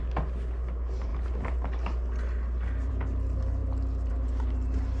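A steady low hum with scattered light clicks and knocks as a dog steps into a wire crate on a wooden floor. A faint steady tone joins in about halfway through.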